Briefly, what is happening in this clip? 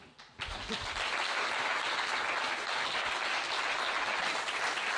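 Audience applauding.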